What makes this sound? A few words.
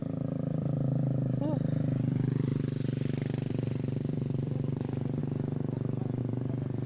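vehicle engine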